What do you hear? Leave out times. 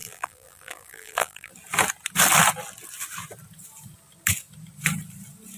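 Irregular crunching and rustling of dry leaves and palm fronds underfoot as someone stands up and walks across leaf litter.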